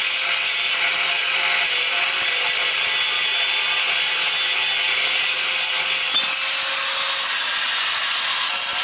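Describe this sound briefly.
Power tool cutting or grinding steadily, a continuous hiss with a steady whine.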